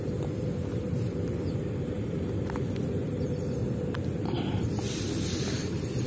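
Handling noise from a mesh fish keep bag and its drawstring being worked by hand: faint clicks and taps, with a rustling hiss about four and a half seconds in as the fish is slid into the bag. A steady low rumble and a faint steady hum lie underneath.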